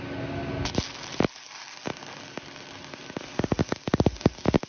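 Shielded metal arc (stick) welding with a cellulose 6010/8010-type electrode on pipe. The arc hisses in about a second in, then breaks into a fast, uneven crackle and pop from about three and a half seconds.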